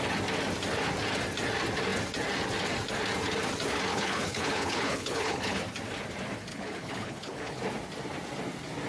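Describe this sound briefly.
New Holland 377 small square baler running empty off the tractor's PTO with a steady, rhythmic mechanical clatter, the tractor engine running under it. It is being run up after a service to check that it works.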